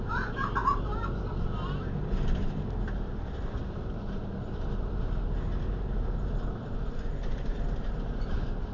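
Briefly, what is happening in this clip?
Mercedes-Benz Citaro G C2 articulated city bus idling while stationary, its rear engine giving a steady low hum.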